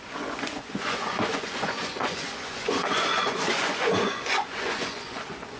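Hands handling a leather strip and a Swiss Army knife on a wooden surface: irregular rustling and scraping with several light knocks, and a sharp click right at the start.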